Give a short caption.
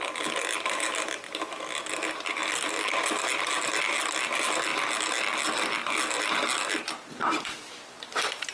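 Hand-cranked egg beater drill boring pilot holes for nails into the birdhouse's wooden roof board.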